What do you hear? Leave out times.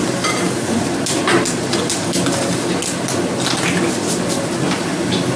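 Dry petit-beurre biscuits snapped by hand into small pieces: a string of irregular, crisp little snaps.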